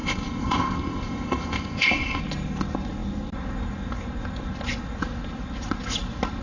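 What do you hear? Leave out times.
Tennis ball being hit by rackets and bouncing on a hard court during a doubles rally: a handful of sharp pops spread through.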